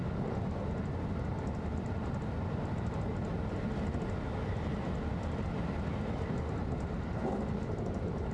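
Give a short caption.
JR electric train running steadily, heard from inside the driver's cab: an even rumble of wheels on rail.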